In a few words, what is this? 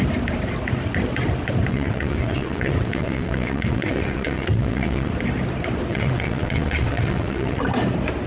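stylus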